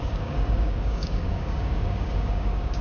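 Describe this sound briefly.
Steady low rumble of a large store's background noise, with a few light clicks scattered through it.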